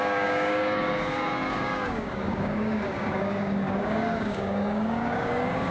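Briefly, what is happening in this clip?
Engine of a military off-road 4x4 working hard under load as it climbs through deep snow.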